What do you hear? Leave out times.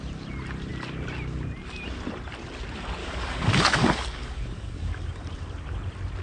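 Calm sea, faint.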